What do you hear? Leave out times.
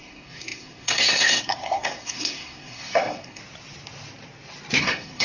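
Kitchen utensils, spoons and spice containers, clinking and clattering.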